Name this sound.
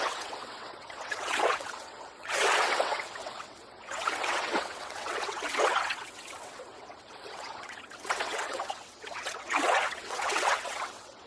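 water waves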